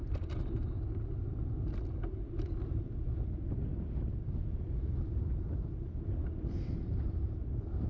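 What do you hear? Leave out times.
Bicycle riding along: steady wind and tyre rumble on the bike-mounted camera, with frequent small rattles and knocks from bumps in the road and paving.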